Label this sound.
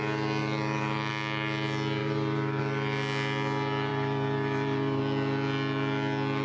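ship horn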